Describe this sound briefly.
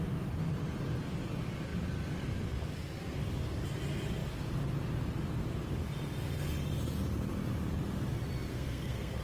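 Evening street traffic, mostly motorbikes with some cars, passing close by as a steady low engine rumble, with short high-pitched sounds scattered through it.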